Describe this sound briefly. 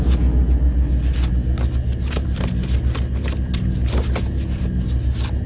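A stack of paper photographs being flipped through by hand.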